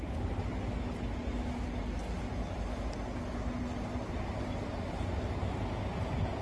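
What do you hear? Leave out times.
Steady low rumble of city street noise, like traffic.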